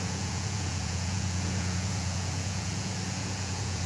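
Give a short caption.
Heavy machinery running steadily, a constant engine-like drone with a deep hum underneath.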